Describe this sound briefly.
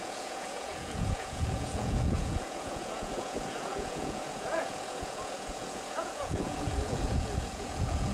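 A mobile crane's engine running steadily, with a constant hum.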